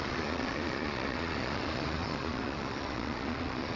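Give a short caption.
Small motorboat under way: its engine drones steadily under a constant rush of water and wind.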